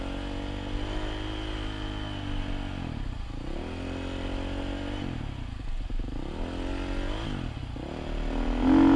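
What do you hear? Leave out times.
Dirt bike engine revving up and down again and again as the throttle opens and closes.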